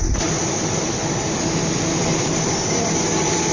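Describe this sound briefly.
Breakfast cereal extruder line running: steady machine noise with a high, steady whine.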